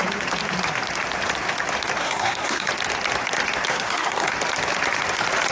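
Stadium crowd applauding, with many sharp hand claps close to the microphone over a steady wash of clapping from the stands.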